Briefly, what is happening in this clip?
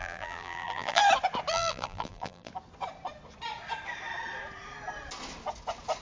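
Gamecock roosters crowing again and again, one call after another, with clucking between the crows.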